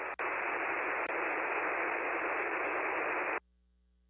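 Ham radio receiver tuned to an empty single-sideband channel on the 40-metre band, putting out steady band-noise hiss with no station answering. A click comes about a third of a second in, and the hiss then runs a little louder. Near the end the hiss cuts off suddenly and drops to near silence for about a second.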